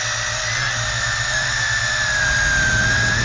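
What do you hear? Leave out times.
Tarantula X6 quadcopter's motors and propellers, heard through a camera mounted on the drone.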